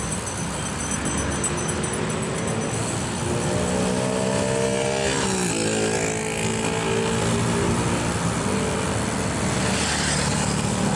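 Steady wind and road noise from riding a bicycle in traffic. About five seconds in, a motor vehicle's engine passes close by, its pitch dropping sharply as it goes past, and another engine comes up near the end.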